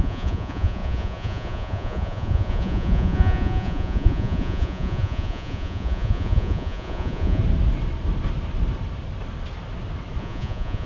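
PKP Cargo ST44 (M62-type) diesel locomotive's two-stroke V12 engine rumbling as it pulls a freight train slowly past, with a faint steady whine above the rumble. A short high tone sounds briefly about three and a half seconds in.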